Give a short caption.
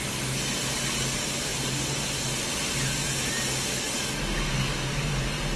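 Steady hissing of robotic paint spraying and booth air in a car-body paint shop, over a low hum, with a few faint short squeaks.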